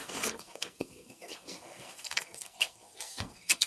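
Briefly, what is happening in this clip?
Two people eating rice and curry with their hands: constant, irregular wet chewing and lip smacking, with fingers squishing and mixing rice on steel plates.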